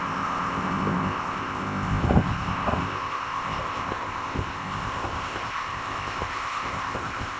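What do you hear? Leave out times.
John Deere 8450 articulated tractor's six-cylinder turbocharged diesel engine running as the tractor drives.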